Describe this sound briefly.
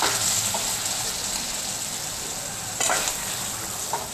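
Kofta curry sizzling in a hot wok, the steady hiss slowly fading; the oil has separated from the gravy, the sign that the curry is done. A flat spatula knocks sharply against the pan and plate several times as the koftas are lifted out.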